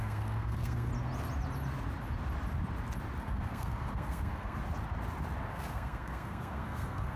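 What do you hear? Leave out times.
A Belgian Malinois mix lapping water at a dog-park drinking fountain, a run of quick small wet laps over steady background noise.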